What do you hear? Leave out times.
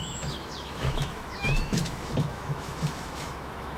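Small birds chirping and whistling in short, scattered phrases, with a few soft knocks and rustles of handling close by.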